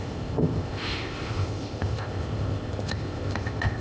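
Wooden rolling pin rolling over floured puff pastry on a wooden bench: faint soft rubbing with a few light knocks, over a steady low hum.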